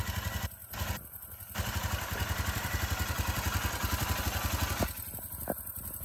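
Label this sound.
motorcycle engine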